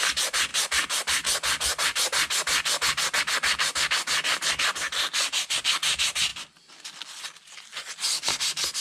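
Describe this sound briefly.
Rapid back-and-forth hand sanding of a rusty metal part from a vintage hand-crank ice cream maker with a yellow sanding pad, scrubbing the rust off.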